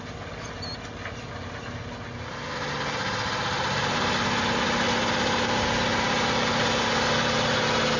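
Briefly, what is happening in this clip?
John Deere 9620RX track tractor's six-cylinder diesel engine running steadily under load while pulling a moldboard plow through sod.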